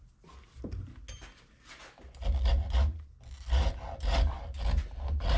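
Rasp scraping across a wooden axe handle as finger grips are carved into it: a few light strokes, then steady, heavier back-and-forth strokes at about two a second from a little past one and a half seconds in.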